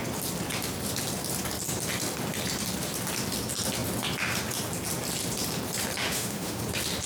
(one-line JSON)
{"title": "wülfrath, hammerstein, im zeittunnel, ausgang", "date": "2008-06-24 22:53:00", "description": "frühjahr 07 morgens - regenwassser einlauf im \"zeittunel\" nahe dem grubenausgang - hier ohne exponate\nproject: :resonanzen - neandereland soundmap nrw - sound in public spaces - in & outdoor nearfield recordings", "latitude": "51.29", "longitude": "7.05", "altitude": "200", "timezone": "Europe/Berlin"}